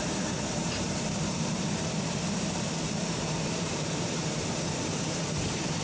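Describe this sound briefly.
Steady mechanical hum and hiss of running cooling fans, with a low constant drone and a fainter higher steady tone.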